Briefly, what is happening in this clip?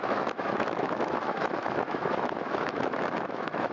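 Hurricane Laura's wind blowing hard and steadily, buffeting the microphone, with many small sharp clicks and knocks through it.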